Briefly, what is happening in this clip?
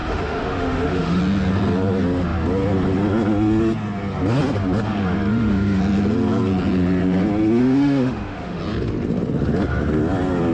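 Yamaha 250 single-cylinder dirt bike engine ridden hard, its pitch climbing again and again as it revs out through the gears and falling as the throttle is rolled off.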